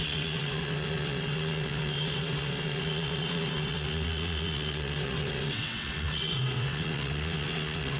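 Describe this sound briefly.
Coil tattoo machine buzzing steadily as its needle fills in lettering on practice skin.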